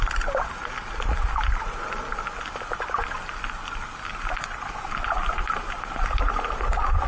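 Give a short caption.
Muffled underwater water noise on a snorkeller's waterproofed action camera.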